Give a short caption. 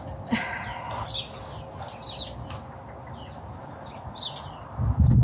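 Small birds chirping, faint.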